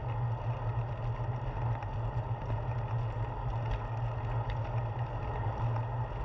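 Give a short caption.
Wind buffeting the microphone of a handlebar-mounted GoPro Hero 4, along with road vibration from the moving bicycle: a steady, loud low rumble.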